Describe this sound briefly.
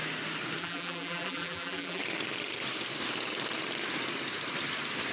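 Street traffic.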